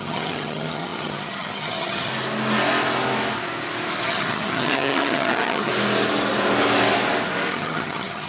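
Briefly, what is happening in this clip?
Engines of IMCA hobby stock race cars running laps on a dirt oval. The sound swells as the cars pass near and fades as they go around the far end.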